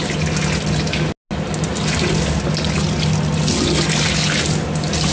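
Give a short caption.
Freshly boiled water being poured out of a metal water-boiling vessel into a sink, a steady splashing stream.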